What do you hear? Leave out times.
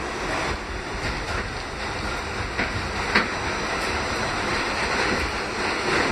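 R68A subway car running along the track, heard from inside the car: a steady rumble and rush of wheels on rail, with a few sharp clicks of wheels over rail joints.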